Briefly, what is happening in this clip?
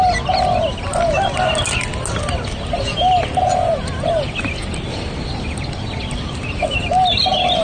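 Dove cooing in repeated phrases of three or four arched, low notes.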